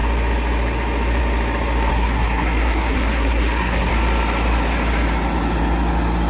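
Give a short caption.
Massey Ferguson tractor diesel engine running steadily under load while pulling a rotavator through the soil.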